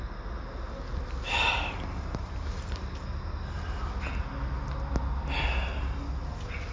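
A person breathing out audibly three times, a couple of seconds apart, over a steady low rumble, with a few faint clicks.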